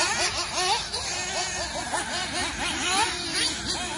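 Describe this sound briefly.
Several nitro RC off-road race cars' small glow-fuel two-stroke engines revving up and down, their high whines rising and falling over one another as they race around the track.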